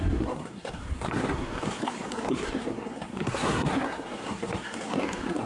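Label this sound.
paddling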